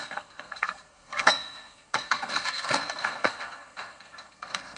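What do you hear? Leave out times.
Irregular clattering and clinking for much of the clip.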